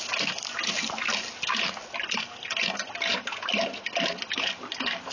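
Frying oil pouring from a boxed container's spout into a tall aluminum turkey-fryer pot, splashing in uneven surges into the oil already in the pot; the pour eases near the end.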